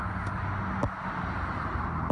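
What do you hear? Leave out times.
Steady traffic noise from a busy multi-lane highway.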